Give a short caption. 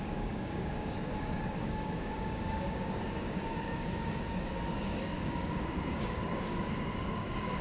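CAF Boa metro train running through a tunnel, heard from inside the car: a steady rumble of wheels on the track with the electric traction motors' whine rising in pitch as the train gathers speed, holding steady.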